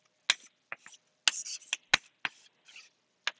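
Chalk writing on a blackboard: about ten sharp, irregular taps of the chalk with short scratchy strokes between them.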